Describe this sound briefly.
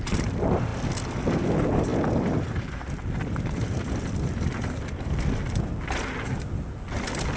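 Mountain bike descending a dirt and gravel trail at speed: tyres rumbling over loose stones, knocks from the bike over bumps, and wind rushing over the handlebar camera's microphone.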